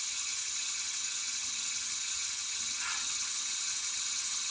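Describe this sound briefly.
Sound decoder of a Bachmann OO gauge H2 Atlantic model steam locomotive (Zimo MX644D with Mr Soundguy sound) playing a steady hiss of escaping steam through its small 23 mm speaker.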